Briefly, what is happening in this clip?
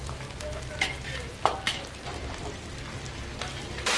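Fish pieces being set into a hot wok of frying vegetables, with scattered clinks and scrapes of the spatula and bowl over faint frying.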